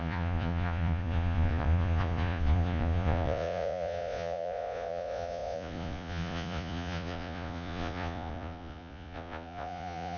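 Narrow-gauge steam train running with a rumble and clicking of wheels on rail. Its whistle sounds about three and a half seconds in for roughly two seconds, and again as a single steady note near the end.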